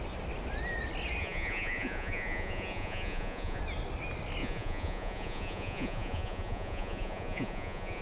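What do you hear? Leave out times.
Steady low rumbling noise on the outdoor nest-camera microphone, with small birds in the surrounding forest chirping and whistling in two spells.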